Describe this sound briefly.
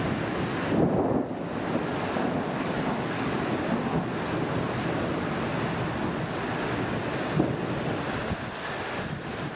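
Torrential thunderstorm rain and strong gusting wind, with the wind buffeting the microphone: a loud, continuous rush that swells and eases with the gusts.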